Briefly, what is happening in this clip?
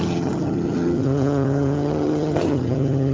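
Mitsubishi Lancer Evolution rally car accelerating hard on a gravel stage, engine pitch rising.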